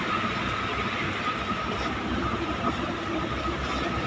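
Steady background hiss of a shop's room tone, with a faint steady high whine running under it.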